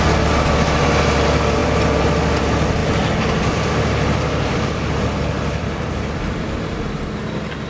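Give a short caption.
CLAAS Jaguar 980 self-propelled forage harvester running under load while chopping corn: a steady machine whine over a deep hum.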